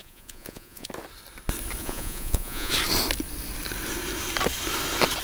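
Cross-country skis and poles crunching and scraping in snow, a string of short clicks that gets louder about one and a half seconds in, joined by a low rumble.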